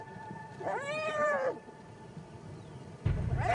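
Spotted hyenas crying out in a clan fight as a male is bitten: a short cry at the start, one long squeal that rises and falls about half a second in, then a rising cry over a low rumble near the end.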